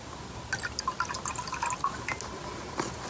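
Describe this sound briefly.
Camp cooking gear being handled at a backpacking stove: intermittent rustling, crinkling of plastic packaging and small clicks.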